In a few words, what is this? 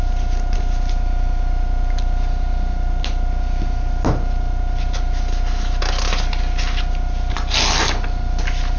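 paper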